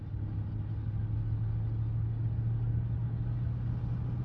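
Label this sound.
car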